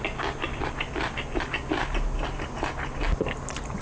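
A person chewing a mouthful of food close to a clip-on microphone: a quick, irregular run of small wet clicks and smacks. A soft low thump comes about three and a half seconds in.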